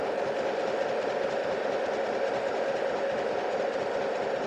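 Metal shaper running, its ram stroking back and forth as the tool takes a light finishing cut across the top of a metal block. Steady mechanical running with a constant hum.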